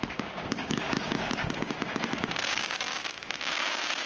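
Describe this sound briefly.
Fireworks display firing continuously: rapid pops, bangs and crackling from aerial shells, comets and ground fountains.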